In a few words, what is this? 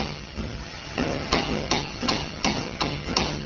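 hammer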